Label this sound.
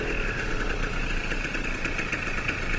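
motorcycle engine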